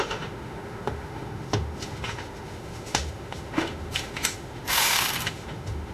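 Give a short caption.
Ratchet wrench clicking as it backs out a caliper bracket bolt, now turning freely after being heated and broken loose. It starts with scattered single clicks.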